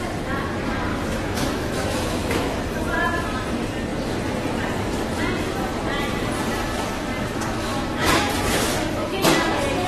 The checkout area of the sopping center "City Center" in the early afternoon.